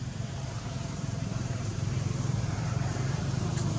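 A steady low engine hum, growing slowly louder.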